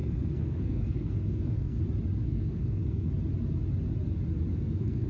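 Steady low rumble inside an airliner cabin on final approach, as the landing gear comes down. A faint steady hum fades out about four seconds in.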